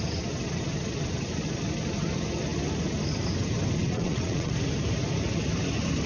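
Steady low engine-like rumble with a faint steady high whine above it, a few faint chirps, and one short click about three and a half seconds in.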